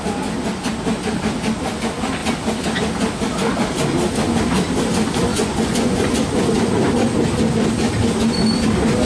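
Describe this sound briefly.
Narrow-gauge train running on the rails, wheels clicking over the joints.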